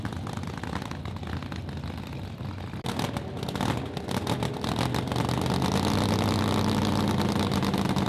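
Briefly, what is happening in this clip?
Supercharged drag car engine idling with a couple of short rev blips.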